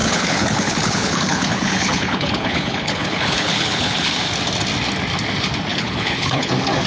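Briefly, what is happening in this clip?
Drum concrete mixer running steadily, with crushed stone clattering as it is tipped in and scattered knocks and rattles of the machinery. People's voices are heard over it.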